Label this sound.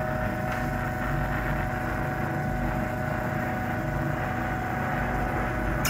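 molten metal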